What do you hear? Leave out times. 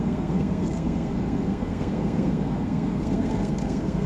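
A steady low mechanical rumble runs throughout. Over it come a few faint light metallic ticks as needle-nose pliers work old Heli-Coil thread inserts out of bolt holes.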